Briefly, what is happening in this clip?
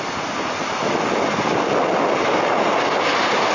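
Seoul Metro Line 1 rheostatic-control electric train passing close by.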